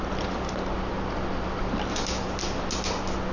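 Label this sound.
dog claws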